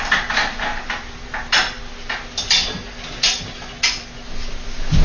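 Irregular light clicks and taps from handling a torchiere floor lamp's bowl shade and switch as it is turned on, with a low thump near the end.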